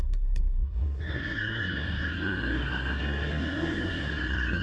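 Loud low rumble of the truck's 350 small-block V8, then about a second in the rear tires break loose into a steady high squeal as the engine revs climb and then ease off.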